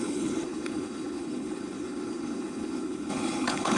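Butane canister torch burning steadily as it is held to firewood. Near the end, a couple of sharp knocks as split logs are set into the metal grill.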